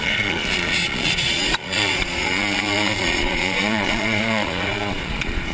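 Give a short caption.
Honda CRF150R's single-cylinder four-stroke engine ridden hard on a motocross track, revving up and falling back again and again as the rider opens and shuts the throttle, heard through the rider's helmet camera.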